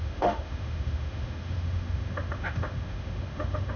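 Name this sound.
golf ball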